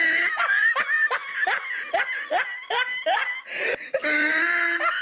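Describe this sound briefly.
Hearty human laughter.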